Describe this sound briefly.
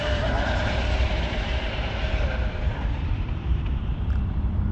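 Onboard sound of the Infraction GT RC car slowing down after a high-speed run.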